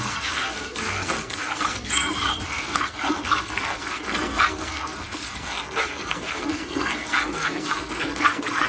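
Hand milking into a steel bucket: rhythmic squirts of milk from the cow's teats hitting the frothy milk in the pail, about two squirts a second.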